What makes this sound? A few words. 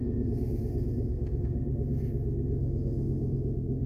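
truck engine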